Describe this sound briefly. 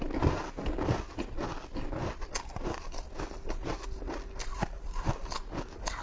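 Close-miked chewing of hard freezer-ice chunks coated in buckwheat: dense, irregular crunching and crackling as the ice breaks between the teeth.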